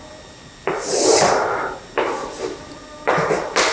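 Chalk drawing lines on a blackboard: about four strokes, each starting with a sharp tap and dragging on in a short scrape.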